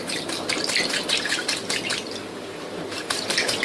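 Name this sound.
bird bathing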